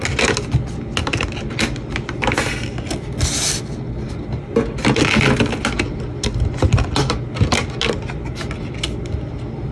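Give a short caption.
Pokémon trading cards being taken out of their packaging and set down on a wooden table: scattered light taps, clicks and short rustles of card stock.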